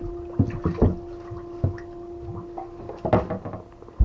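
Sounds aboard a small fishing boat: a steady hum runs under irregular knocks and thumps against the hull and deck, the loudest about three seconds in.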